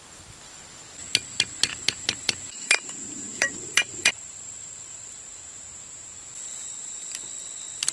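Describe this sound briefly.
Sharp knocks of a cleaver blade chopping and tapping bamboo sticks. They come in clusters.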